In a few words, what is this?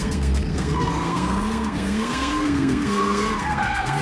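drift car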